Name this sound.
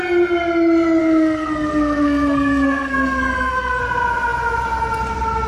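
siren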